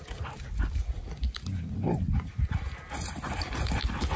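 Dogs faintly heard on the run: scattered light, short sounds and one brief low sound about two seconds in.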